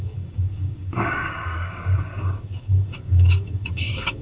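Small metallic clicks, taps and a drawn-out rasp as the rotor nut of a Penn Affinity 8000 spinning reel is worked loose and unscrewed, over dull handling thumps.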